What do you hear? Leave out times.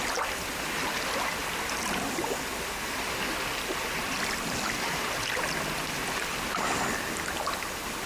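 Small lake waves lapping and splashing against flat shore rocks.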